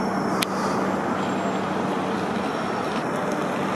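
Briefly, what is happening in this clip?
Steady city road-traffic noise.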